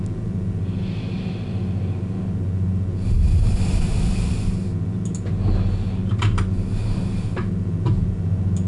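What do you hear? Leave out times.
A man breathing close to a microphone.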